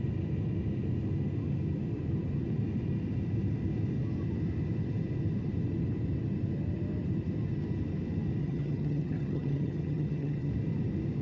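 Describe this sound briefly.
Steady cabin noise inside a Boeing 767-400ER on approach: a deep rush of airflow and its General Electric CF6 turbofan engines, with a faint steady whine on top.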